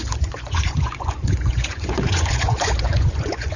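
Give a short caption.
Fishing net being hauled by hand over the side of a small outrigger canoe: irregular rustles, drips and small splashes over a low, uneven rumble of wind on the microphone.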